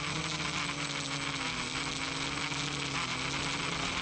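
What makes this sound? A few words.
drone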